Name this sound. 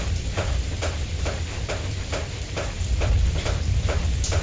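rain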